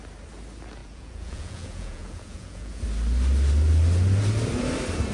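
Tata Altroz car engine revving up, its note rising in pitch for about two seconds from about two and a half seconds in, over a steady low rumble as the car works along a rough track.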